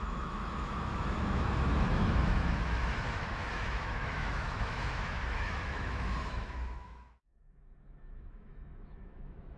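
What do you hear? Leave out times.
Electric train passing at speed.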